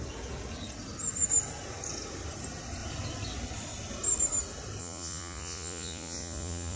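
Small bird calling: two short runs of high, thin chirps, about one and four seconds in, with fainter chirps between, over a steady low outdoor rumble.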